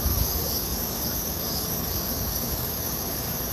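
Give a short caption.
Steady traffic hum with a constant high insect drone.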